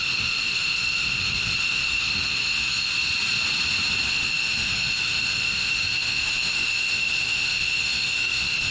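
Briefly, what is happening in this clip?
F-15E Strike Eagle's twin jet engines running steadily at idle: a high whine of steady tones over a hiss.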